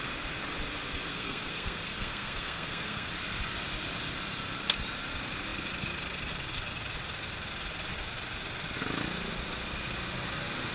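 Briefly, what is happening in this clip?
Dense city road traffic heard from a bicycle moving among it.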